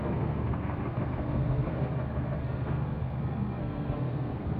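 Steady running noise of a vehicle, mostly low rumble with no distinct events.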